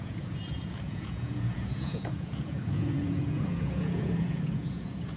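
Steady low engine hum of road traffic, with two brief high chirps about one and a half and four and a half seconds in.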